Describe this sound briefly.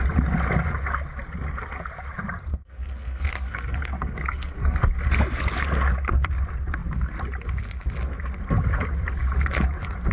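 Water rushing and splashing against the bow of a surfski as it is paddled through choppy waves, with many short, sharp splashes from spray and paddle strokes over a constant low rumble of wind on the microphone.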